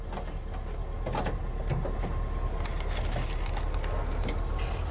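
1970 Volkswagen Transporter's freshly rebuilt air-cooled flat-four engine idling, heard from inside the cab, with scattered light clicks and knocks.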